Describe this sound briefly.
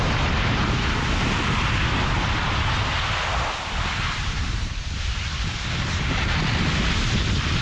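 Wind rushing and buffeting over the microphone on a fast downhill ski run, with the hiss of skis sliding over snow rising and falling through the turns.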